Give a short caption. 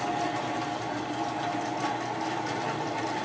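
Metal-cutting band saw switched on and running free with a freshly installed blade: motor and blade make a steady mechanical hum with a whine.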